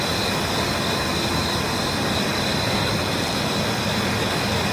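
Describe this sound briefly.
Diesel locomotives running steadily: a continuous low rumble with a few faint steady whining tones above it.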